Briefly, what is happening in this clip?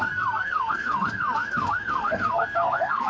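Police car siren on the yelp setting.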